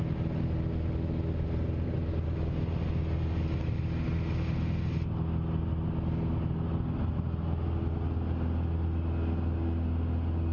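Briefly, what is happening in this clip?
Piper Warrior's four-cylinder Lycoming engine and propeller at takeoff power, heard from inside the cabin as a loud, steady drone through the takeoff roll and climb-out.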